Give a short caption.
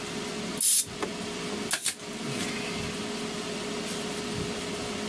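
Arrow PT50 pneumatic staple gun firing into foil insulation and wood: a short burst of air hiss.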